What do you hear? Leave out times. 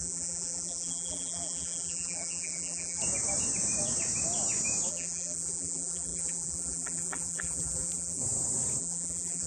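A steady, high-pitched insect chorus.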